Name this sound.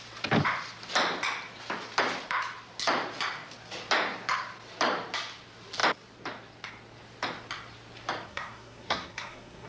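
taps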